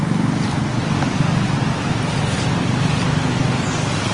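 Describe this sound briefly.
Steady low outdoor rumble, like distant traffic.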